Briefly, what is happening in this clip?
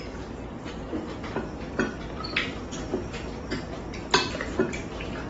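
Light clicks and taps of spoons and chopsticks against ceramic bowls, about ten scattered through, with quiet chewing between them as two people eat.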